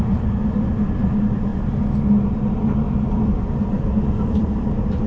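Steady low rumble and hum of the Tobu Spacia X limited express train running, heard from inside the passenger cabin, with a couple of light clicks near the end.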